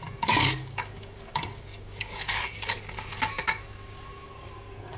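Steel kitchenware clinking and tapping as garlic cloves are picked off a steel plate and dropped into a steel mixer-grinder jar: a handful of short, sharp clicks, the loudest about half a second in.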